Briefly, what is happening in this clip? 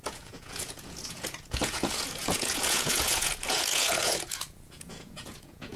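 Plastic wrapping of a trading card box and its packs crinkling and tearing as they are opened, in irregular bursts. A few sharp knocks come between them.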